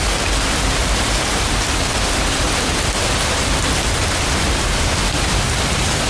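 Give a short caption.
Steady rain falling, an even hiss with a few scattered drop ticks.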